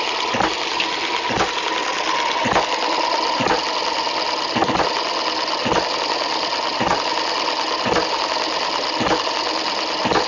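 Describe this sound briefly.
Microcosm/Eachine M90 model hit-and-miss engine running.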